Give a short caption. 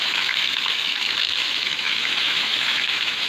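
Steady monsoon rain falling on a wet concrete courtyard, an even hiss.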